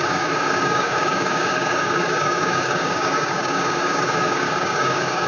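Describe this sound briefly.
Steady, even rushing noise of a large gas burner running at full flame under a wide wok of rendang simmering in coconut milk.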